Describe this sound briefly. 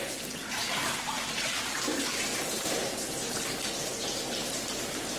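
Whey splashing and dripping as fresh mozzarella curds are scooped out of the vat with a strainer and worked by hand.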